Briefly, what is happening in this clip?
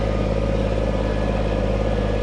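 Kubota compact tractor's diesel engine running at a steady speed while the tractor drives along.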